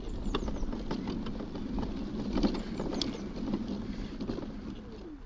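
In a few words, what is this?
mobility scooter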